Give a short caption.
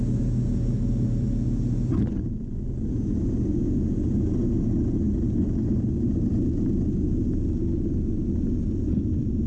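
Cockpit noise of a single-engine propeller airplane landing.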